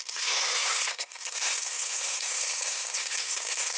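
Brother LK150 knitting machine's plastic carriage being pushed along the needle bed, knitting rows: a steady rattling rustle of the needles being worked, with light clicks and a brief break about a second in.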